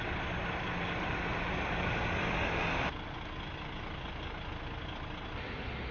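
Steady outdoor vehicle noise, with a heavy lorry's engine running at low revs. About three seconds in it drops to a quieter, duller rumble.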